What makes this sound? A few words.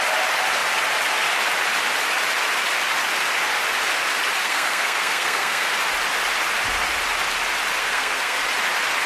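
audience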